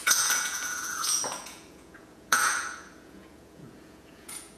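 A quarter bounced off the table clinks into a cup and rattles and rings there for about a second, a sound that in the quarters game means the shot went in. A second coin strike rings out about two and a half seconds in, and a faint clink comes near the end.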